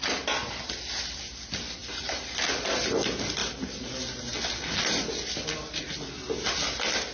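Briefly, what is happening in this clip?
Plastic wrapping crinkling and tearing as a knife cuts open a plastic-wrapped sack, with irregular handling knocks and rustles.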